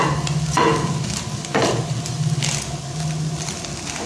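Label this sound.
stirring spoon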